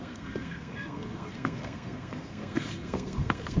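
Distant voices and calls of players across an open football pitch, with a few short sharp sounds.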